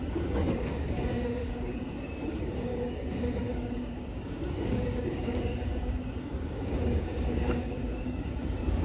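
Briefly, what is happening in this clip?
Amtrak Auto Train autorack cars rolling steadily past on the rails: a continuous wheel-on-rail rumble with a hum that swells and fades and a few sharp clicks.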